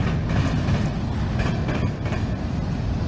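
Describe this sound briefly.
Freight cars rolling past close by.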